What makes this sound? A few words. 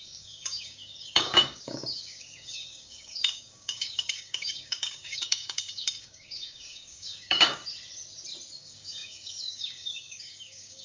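spoon and bowl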